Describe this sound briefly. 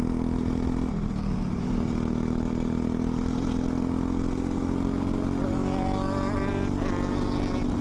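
Onboard sound of a Briggs & Stratton LO206 single-cylinder four-stroke kart engine running at speed on track.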